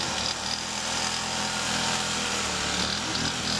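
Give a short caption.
Small lawn mower engine running steadily under load as it drives a homemade push-mower go-kart.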